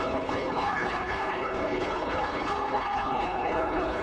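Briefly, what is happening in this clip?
Church bells rung in changes.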